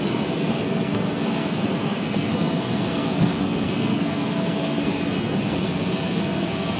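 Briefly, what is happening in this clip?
Cabin noise of a CRJ-200ER during takeoff and initial climb.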